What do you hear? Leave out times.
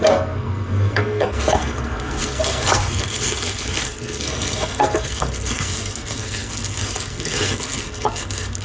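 Kitchen items being handled on a wooden cutting board: a glass jar, its lid and a plastic storage box set down and moved, giving scattered sharp knocks and clinks of glass and plastic.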